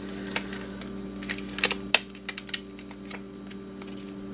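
Small irregular clicks and ticks as a thin metal LCD screen frame and its layers are pried apart with a small hand tool, a few coming close together about halfway through. A steady low hum runs underneath.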